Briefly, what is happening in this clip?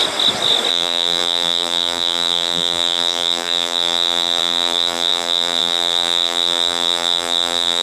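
Insects trilling steadily at a high pitch, a fast, even pulse that keeps up without a break.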